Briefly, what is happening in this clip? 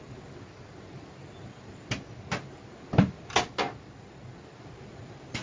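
A blade chopping bamboo poles.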